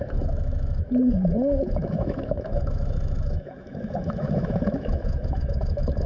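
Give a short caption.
Scuba diver breathing through a regulator underwater.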